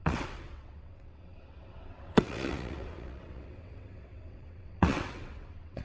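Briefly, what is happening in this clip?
Consumer firework cake firing its shots.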